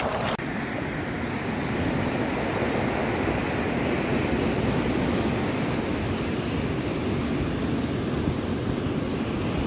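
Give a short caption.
Steady roar of ocean surf breaking on a stony beach, with wind noise on the microphone.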